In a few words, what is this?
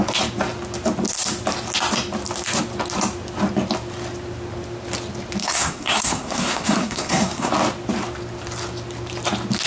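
slime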